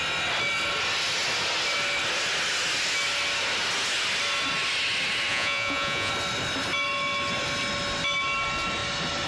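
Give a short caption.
Steam locomotive hissing as Reading & Northern Pacific-type 425 rolls slowly past, venting steam at its cylinders.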